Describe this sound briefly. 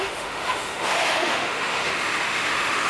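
Street traffic with a truck running close by: a steady rumble and hiss.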